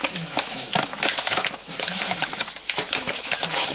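A paper flour bag rustling and crinkling in quick irregular crackles as a hand works inside it, scooping out wholemeal flour.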